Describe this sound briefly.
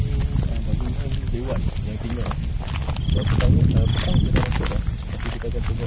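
Footsteps and handheld-camera handling noise while walking along a paved road.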